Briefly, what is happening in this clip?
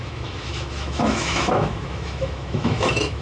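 Metal hand tools clinking and clattering as they are rummaged through and picked out of a tool tray, with a few sharper knocks.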